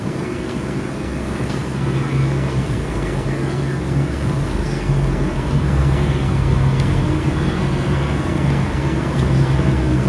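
Chinchilla Persian kitten purring: a low steady rumble in stretches of a second or two with short breaks, louder after about two seconds.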